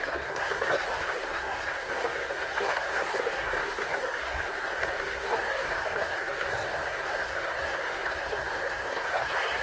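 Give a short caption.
Shallow creek water running steadily over rocks, with a few brief small splashes.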